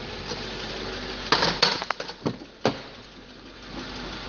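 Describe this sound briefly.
Mercedes-Benz CLS500's 5.0-litre V8 idling steadily.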